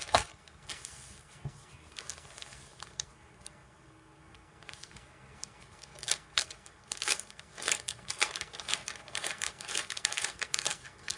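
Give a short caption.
Thin plastic courier mailer bag being torn open and handled: irregular crinkling and rustling of the plastic.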